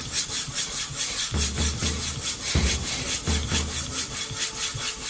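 Steel knife blade rubbed in quick back-and-forth strokes on a 6000-grit ceramic whetstone, a scraping hiss several strokes a second. It stops shortly before the end.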